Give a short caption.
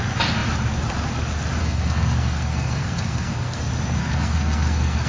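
Hooves of a ridden quarter horse filly on soft arena dirt, muffled footfalls as she moves around barrels. The footfalls sit over a steady low rumble.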